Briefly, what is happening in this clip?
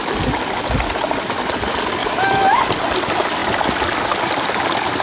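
Stream water running over rocks at a waterfall, a steady rush.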